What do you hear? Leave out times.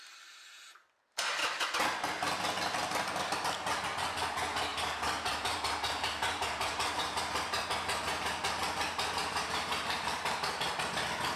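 A 2007 Harley-Davidson Sportster 1200 Nightster's air-cooled V-twin is started: a short steady whir.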